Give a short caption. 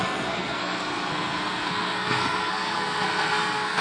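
Ferrari 458 Italia's mid-mounted 4.5-litre V8 idling steadily, with a few short louder bursts over it.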